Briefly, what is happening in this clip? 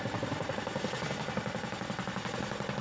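CH-47 Chinook tandem-rotor helicopter running with its rotors turning, at a moderate level.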